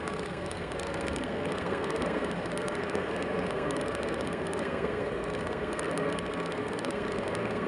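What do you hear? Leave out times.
Steady engine and tyre noise inside a moving car's cabin.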